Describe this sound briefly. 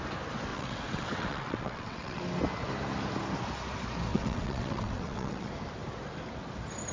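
City street traffic: cars driving past and pulling away at low speed, a steady mix of engine rumble and tyre noise.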